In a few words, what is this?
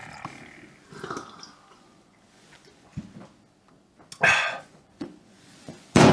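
human throat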